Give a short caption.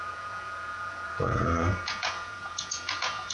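Computer mouse clicks.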